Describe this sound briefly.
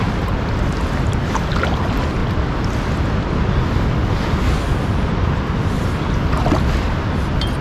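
Wind rumbling on the camera microphone over a steady wash of water while canoeing.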